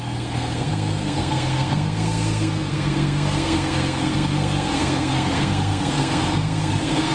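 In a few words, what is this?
car engine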